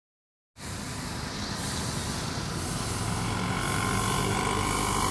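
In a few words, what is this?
diesel locomotive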